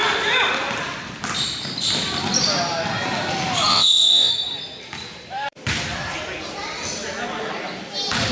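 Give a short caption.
Basketball being dribbled and bounced on a gymnasium hardwood court during a game, mixed with players' voices in the echoing hall.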